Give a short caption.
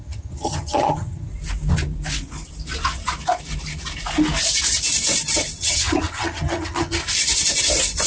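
Hand scrubbing of a hard bathroom surface.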